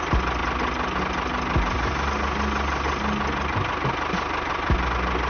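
Motor of a homemade miniature bulldozer tractor running steadily with a constant whine as it pushes sand, with a few low thumps.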